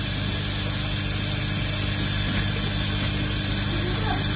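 Steady rushing hiss of water running or spraying into the pond, with a low steady hum beneath it. A short falling sweep comes right at the end.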